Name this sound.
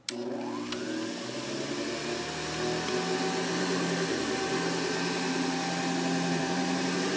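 vacuum cleaner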